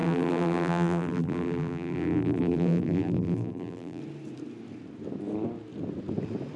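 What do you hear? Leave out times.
Renault Clio Sport rally car's engine at full throttle.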